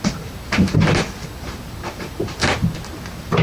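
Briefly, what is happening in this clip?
A kitten playing with a padded fabric bag on a wooden floor.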